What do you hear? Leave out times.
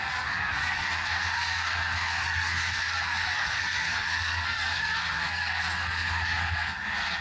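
A large flock of snow geese calling together in a dense, continuous chorus of honks.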